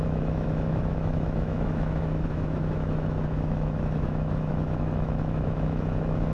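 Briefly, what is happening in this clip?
Motorcycle engine running steadily at highway cruising speed, a constant low drone with steady wind and road noise over it.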